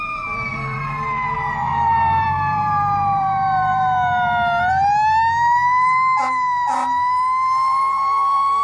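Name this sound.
fire truck siren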